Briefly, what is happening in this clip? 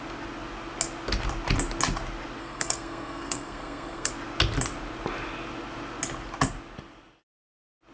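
Computer keyboard keys clicking at an irregular pace as editing shortcuts are pressed, over a faint steady hum.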